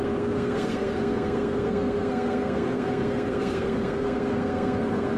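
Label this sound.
concrete pump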